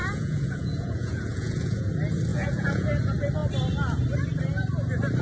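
Steady low rumble of street traffic, with several people talking in the background.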